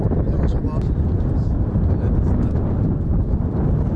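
Wind buffeting an outdoor camera microphone: a steady low rumble, with faint voices in the background.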